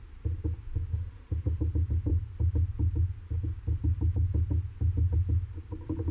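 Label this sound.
tapping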